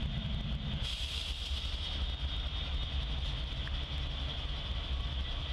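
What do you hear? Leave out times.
Norfolk Southern diesel locomotives idling with a steady low rumble, stopped at a grade crossing.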